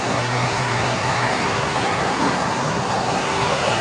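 An engine running steadily: a low hum under an even wash of noise.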